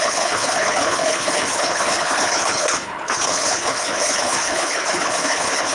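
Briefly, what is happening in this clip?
Electric hand mixer running steadily, its whisk beating a thin matcha mixture against a stainless steel bowl.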